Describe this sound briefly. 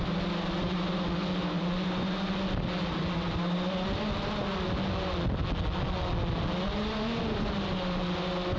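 Hexacopter's electric motors and propellers humming, heard from on board, the pitch wavering and gliding up and down as the craft flies, over a steady rush of wind on the microphone.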